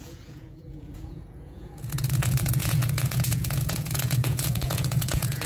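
Dry grass and sticks crackling as they burn in the mouth of a clay tandoor: a dense run of sharp crackles that starts suddenly about two seconds in, after a quiet start.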